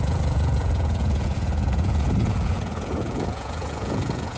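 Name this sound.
tractor engine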